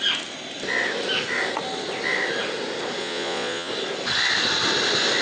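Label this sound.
noodle wrapper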